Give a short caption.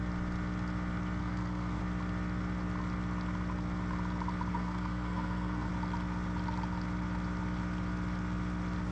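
Fully automatic bean-to-cup coffee machine running a brew cycle: a steady mechanical hum of its pump while it dispenses a single coffee into a mug.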